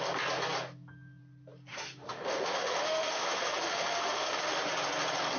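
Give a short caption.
Electric domestic sewing machine stitching, its needle running in rapid strokes in three runs: a short burst, a longer run.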